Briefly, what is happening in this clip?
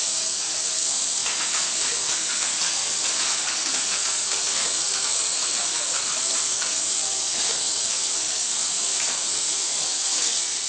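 Robotic car-body assembly line running: a loud, steady hiss with a faint machine hum underneath and a few scattered clicks and clanks.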